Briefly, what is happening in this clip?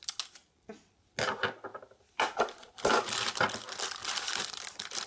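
Packaging crinkling and rustling as the pieces of a children's science lab set are handled, with a few sharp knocks of plastic parts.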